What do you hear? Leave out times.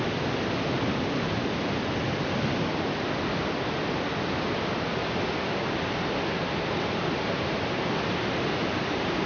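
Waterfall.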